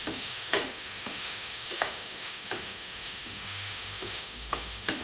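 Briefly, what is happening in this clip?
Yam cubes sizzling in oil in a stainless steel kadai as a spatula stirs them: a steady frying hiss.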